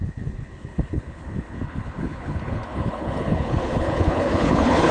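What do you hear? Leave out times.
A double-deck TGV test train passing on a high-speed line.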